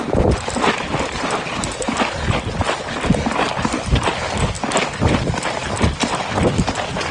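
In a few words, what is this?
footsteps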